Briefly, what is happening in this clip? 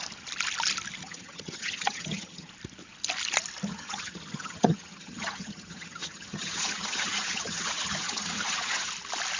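Water trickling and splashing around a person moving and working waist-deep in a flowing river, with many small knocks and splashes.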